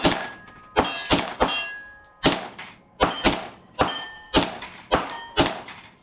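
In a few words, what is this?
gunshots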